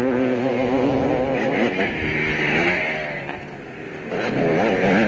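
Motocross motorcycle engines revving hard under wavering throttle, fading to a low about three and a half seconds in and then rising again as bikes come closer.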